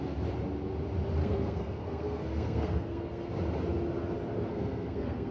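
Toei Asakusa Line 5300 series subway car running, heard from inside the car: a steady rumble of wheels on rail with the tones of its GTO-thyristor VVVF inverter drive shifting slightly in pitch.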